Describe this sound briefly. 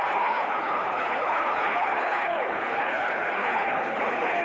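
Boxing crowd shouting and cheering: a steady, dense hubbub of many voices, with a few faint sharp knocks.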